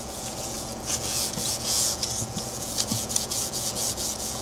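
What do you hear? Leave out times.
Quick repeated back-and-forth rubbing strokes against a hard surface, as in scrubbing, over a steady low hum.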